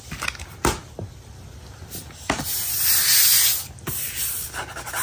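Two laptop lids being shut on the carpet: a sharp knock about half a second in and a softer one about a second and a half later. Then a hand rubs across a closed laptop lid for about a second.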